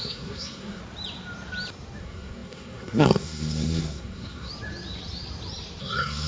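A sleeping person snoring: two long snores about three seconds apart, the first opening with a sharp snort. Birds chirp repeatedly in the background.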